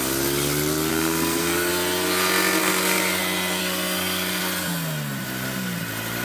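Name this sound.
ATV engine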